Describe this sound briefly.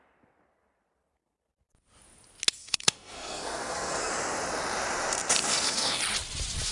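ACAB polenböller firecracker (1.9 g net explosive content per piece).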